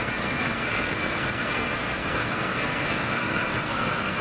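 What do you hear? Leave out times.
VC-25A Boeing 747 (Air Force One) with its General Electric CF6 turbofan engines idling on the ground: a steady jet whine and rush.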